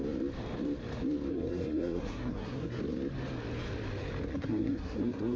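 Dirt bike engine revving up and down again and again as the throttle is opened and closed, over a steady hiss.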